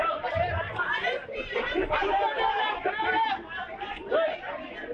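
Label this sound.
crowd chatter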